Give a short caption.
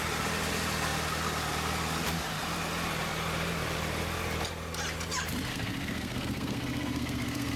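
Motorcycle engines idling steadily.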